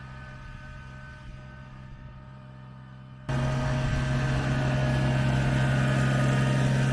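Kubota BX23S subcompact tractor's three-cylinder diesel running at a steady speed while pulling a land plane. About three seconds in, the engine sound jumps abruptly louder and stays there, the tractor close by.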